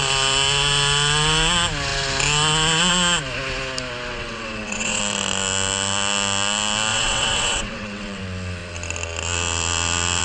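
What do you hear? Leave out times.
Racing kart engine heard onboard at full race pace, its pitch climbing as it accelerates and dropping sharply as the driver lifts off for corners, over and over.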